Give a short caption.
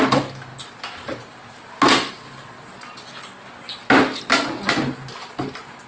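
Scattered sharp knocks and clatters, about ten spread irregularly, from handling things at a dining table: a plastic water bottle and a plate with a whole chicken being torn apart by hand.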